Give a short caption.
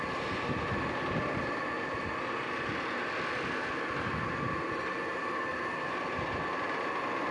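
Three-roll plate bending machine running, its rollers turning as they bend a heavy steel ship plate: a steady mechanical drone with a constant whine over a rough metallic grinding.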